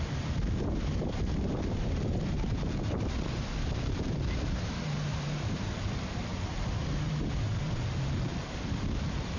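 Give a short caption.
Rushing water pouring down a log flume's drop chute into the splash pool: a steady, loud rush, with wind buffeting the phone's microphone.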